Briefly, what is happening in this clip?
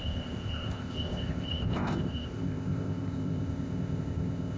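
Sliding passenger doors of a CRRC-Downer B-set train carriage closing: a high-pitched door warning tone sounds.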